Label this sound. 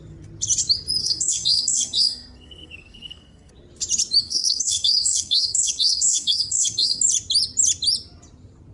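tit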